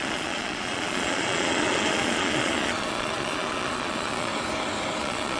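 Jeweller's gas torch flame running with a steady rushing roar while heating a silver piece for soldering. There is a slight change in tone about two and a half seconds in.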